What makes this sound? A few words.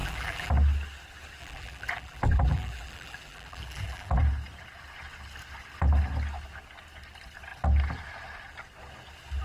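boat hull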